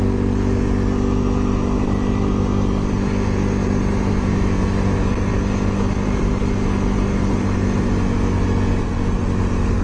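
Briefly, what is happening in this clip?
Can-Am Outlander ATV engine running steadily while riding.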